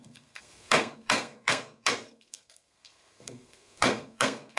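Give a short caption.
Chisel being struck into pine across the grain, in quick runs of sharp knocks with short pauses, chopping out a trench.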